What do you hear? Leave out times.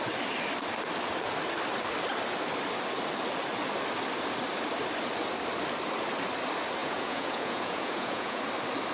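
Mountain stream rushing steadily over rocks.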